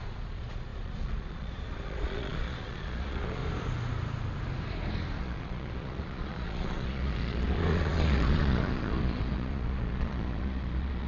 西安街, East Dist., Hsinchu City - Walk through the market
Walk through the market, Traffic sound